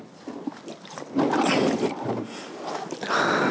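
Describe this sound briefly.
Shallow river water sloshing and splashing in irregular bursts as a fallen 1989 Honda Transalp motorcycle is dragged on its side across a slick riverbed, with the rider's heavy breaths and effort close to the helmet microphone.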